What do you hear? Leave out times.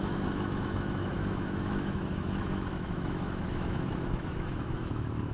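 Yamaha sport quad's engine running hard at high revs across sand.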